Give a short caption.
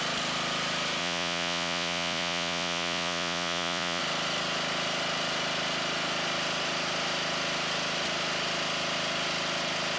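Craftsman riding mower's Briggs & Stratton 17.5 HP OHV engine running steadily at an even speed.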